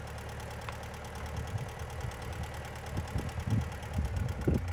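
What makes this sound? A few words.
tractor engine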